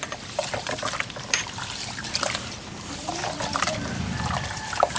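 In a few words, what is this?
water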